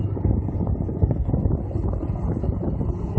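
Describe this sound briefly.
Amphibious AT-350 excavator's diesel engine running steadily as it digs with its long-reach arm, with wind rumbling and buffeting on the microphone.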